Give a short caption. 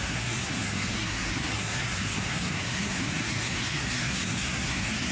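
Steady rushing of fast-flowing muddy floodwater in a swollen river.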